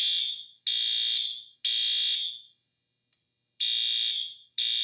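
Wheelock AS-24110W horn/strobe sounding the fire alarm signal: three blasts, a pause of about a second, then three more, the temporal-three evacuation pattern. The fire panel is in alarm because a Hochiki photoelectric smoke detector has tripped on canned test smoke.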